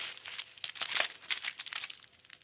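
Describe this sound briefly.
Plastic wrapping on firecracker packs and a plastic shopping bag crinkling and rustling as the packs are handled. Several sharp clicks are mixed in.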